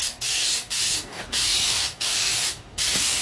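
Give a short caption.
Aerosol can of white spray paint hissing in a long run of short passes, the spray cutting off briefly again and again between strokes as fresh paint goes onto primed plastic parts.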